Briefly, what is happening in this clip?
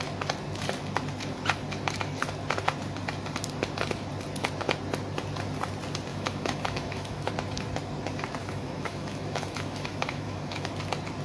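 Gouldian finches, long-tailed finches and a diamond dove pecking and husking seed from a dish: a rapid, irregular patter of tiny beak clicks and seed-husk crackles, over a faint low hum.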